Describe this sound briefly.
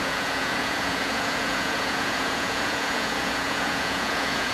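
Robinair A/C recovery-and-recharge machine charging refrigerant into a running car A/C system, a steady hissing drone as the high-side pressure rises.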